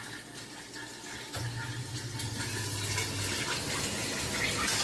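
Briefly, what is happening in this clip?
Hot fat sizzling and spattering in a covered steel wok on a gas burner.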